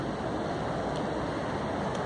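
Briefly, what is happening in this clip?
Steady rushing of wind buffeting the microphone, with no change in level.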